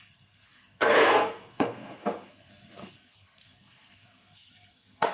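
Kitchen handling noises: a wooden spoon scraping and knocking in a rice cooker's inner pot and a ceramic bowl clattering. They come in a few short bursts, the loudest about half a second in and another near the end.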